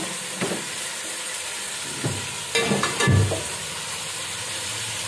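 Chicken and tomatoes sizzling in a metal pot on a gas stove as a spoon stirs them, with a few knocks against the pot, the loudest about three seconds in.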